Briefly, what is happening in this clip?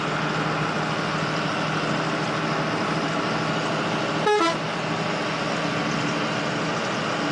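Steady engine and road drone of a bus at highway speed, heard from inside the driver's cab.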